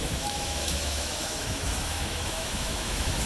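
City street ambience: a low, uneven rumble of wind buffeting the microphone over distant traffic, growing a little louder near the end.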